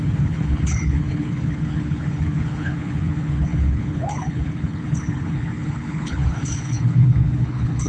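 Steady low engine rumble of cars, pickup trucks and a motorcycle driving past, swelling about seven seconds in, with short high chirps every second or so.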